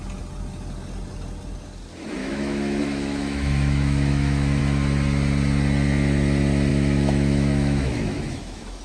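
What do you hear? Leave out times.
Concrete-plant machinery running: an aggregate conveyor belt and its drive motor.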